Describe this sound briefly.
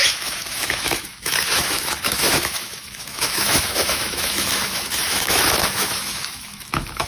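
Bubble wrap crinkling and rustling as it is handled and peeled open, in an irregular string of crackles with a few louder ones.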